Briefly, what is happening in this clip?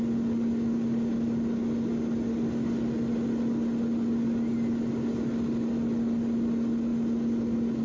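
Boeing 717 cabin noise beside its rear-mounted Rolls-Royce BR715 turbofan during descent: a steady engine drone with one strong, constant low hum.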